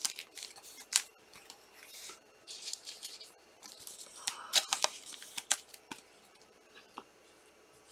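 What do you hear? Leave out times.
Glossy Topps Chrome trading cards being flipped and slid one behind another in the hand: scattered sharp clicks and short swishes of card stock rubbing on card.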